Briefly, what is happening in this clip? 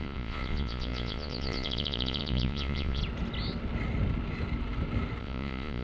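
Steady riding noise from a bicycle on an asphalt cycle path: wind on the microphone and tyre rumble, with a faint steady hum.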